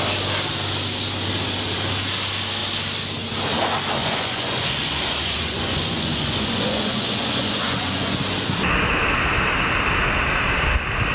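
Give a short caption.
High-pressure spray from a car-wash wand hissing steadily against a car's body and windows, with a low hum underneath.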